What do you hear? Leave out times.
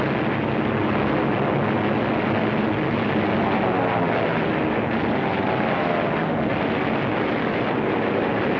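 Piston aircraft engines droning steadily on an old film soundtrack, their pitch sliding up and down.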